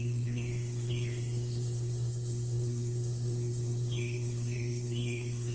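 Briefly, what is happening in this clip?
Woodland insects droning steadily, with groups of short bird chirps coming in bursts, over a steady low hum that is the loudest thing in the mix.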